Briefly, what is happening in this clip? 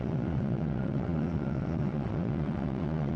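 Tokaido Shinkansen N700-series train running at speed, heard from inside a passenger car: a steady low rumble of wheels and running gear.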